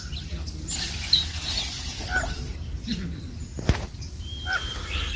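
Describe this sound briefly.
Scattered short bird chirps and calls over a steady low background rumble.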